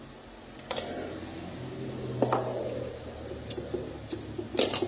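A few sharp clicks and knocks as the jeweller's torch and metal pick are set down on the workbench, then a disposable lighter flicked several times in quick succession near the end to relight the soldering torch.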